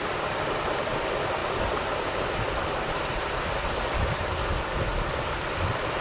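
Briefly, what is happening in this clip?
Steady rushing of a small waterfall cascading into a rock plunge pool on a mountain brook.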